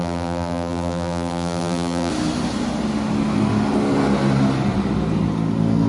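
A motor vehicle's engine running, its steady hum growing louder from about three seconds in as it comes closer.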